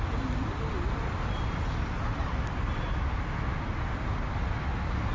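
Steady low outdoor background rumble, with a few faint, brief high chirps now and then.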